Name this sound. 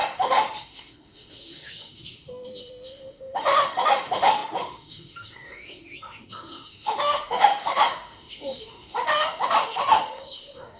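chicken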